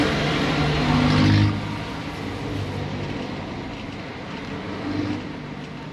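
A motor vehicle engine running, a loud rush of engine noise that drops off about two seconds in and continues as a lower, steady engine sound.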